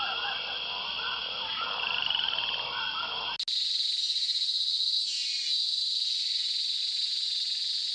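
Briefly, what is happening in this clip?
A chorus of frogs calling in rapid pulsing trills over a high insect drone.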